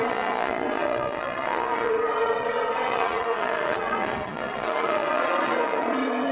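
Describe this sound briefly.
A peal of church bells rung in changes, each round stepping down the scale and following the last without a break.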